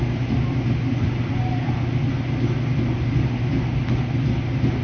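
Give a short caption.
A steady low hum, with a few faint ticks.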